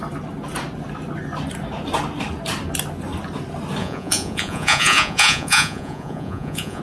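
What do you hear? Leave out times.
Metal fork and spoon clinking and scraping on a plate while cutting steak: scattered sharp clicks.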